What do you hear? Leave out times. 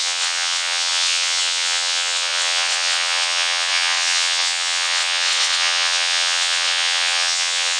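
Cornflour-and-masala-coated potato strips deep-frying in hot oil in a kadai.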